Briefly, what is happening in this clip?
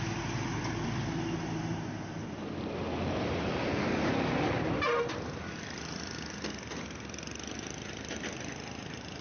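Roadside traffic.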